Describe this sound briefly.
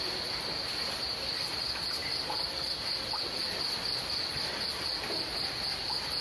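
Crickets chirping in a continuous, rapidly pulsing high trill, over a steady hiss.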